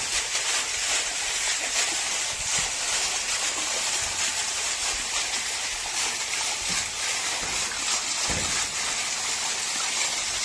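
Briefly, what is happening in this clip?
Water pumped by a Jodai DC 750 W solar-powered centrifugal pump gushing from the outlet pipe and splashing steadily onto the canal's surface, a continuous rushing hiss.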